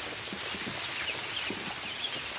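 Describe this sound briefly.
A flock of ducklings peeping nonstop, many short high chirps overlapping, with scattered soft taps beneath.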